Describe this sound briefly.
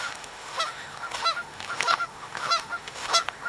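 A flock of geese honking.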